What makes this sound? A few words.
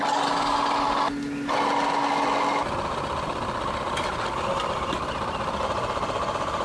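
electric fan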